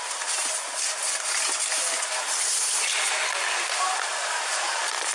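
Rustling and scraping picked up by a police body-worn camera's microphone while a car's seat and floor are searched by hand, with a few sharp knocks, most of them near the end.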